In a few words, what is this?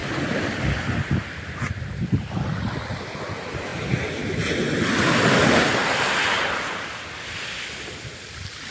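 sea waves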